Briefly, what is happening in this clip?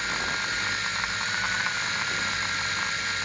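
Electric motors and propellers of a small radio-controlled camera aircraft, heard from its onboard camera: a steady whine whose pitch steps down slightly a couple of times.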